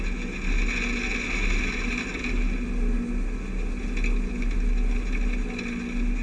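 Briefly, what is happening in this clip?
Steady drone of harvest machinery: a John Deere S-series combine running alongside while its unloading auger pours grain into the grain cart, over the tractor pulling the cart, with a constant low rumble.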